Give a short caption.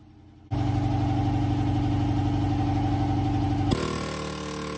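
Air cut-off wheel slicing through steel, its whine sagging and rising in pitch as the disc bites.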